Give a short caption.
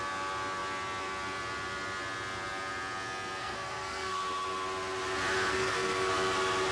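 Wood-Mizer MP260 planer-moulder running with a steady, many-toned machine whine as its cutterheads plane and profile a white oak board into tongue-and-groove flooring.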